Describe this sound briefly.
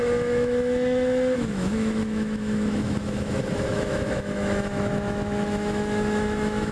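Honda Hornet's inline-four engine cruising at a steady highway pitch, heard from the rider's helmet, with wind rushing over the helmet-mounted camera.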